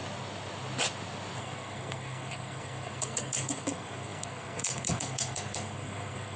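Sharp clicks: a single one, then a quick run of about five and another of about seven, each run lasting under a second.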